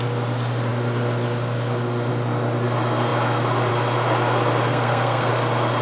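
Electric sugarcane juicer running with a steady low motor hum as it crushes a stalk of sugarcane between its rollers.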